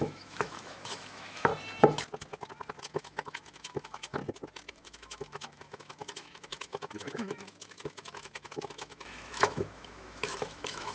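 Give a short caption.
Wooden spoon knocking and scraping against a stainless steel bowl as butter is mashed and worked.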